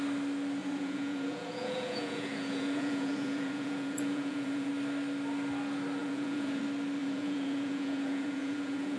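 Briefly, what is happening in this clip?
Steady hum: one constant tone with a faint hiss underneath.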